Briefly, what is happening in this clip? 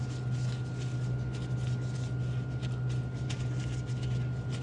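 Gloved hand scattering crumbled vegan ground sausage onto pizza dough in a cast iron pan: soft, irregular rustling and pattering as the crumbles drop and are spread. Under it runs a steady low hum and a faint steady high tone.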